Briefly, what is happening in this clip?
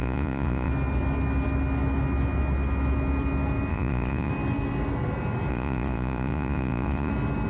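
Steady roar of an Airbus A320's CFM56 jet engines and rushing air, heard inside the passenger cabin during the climb after takeoff. A faint whine rises slowly in pitch over the first two-thirds.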